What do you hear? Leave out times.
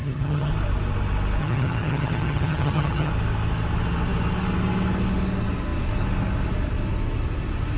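New Holland tractor diesel engine running steadily, its pitch shifting slightly a few times as engine speed changes.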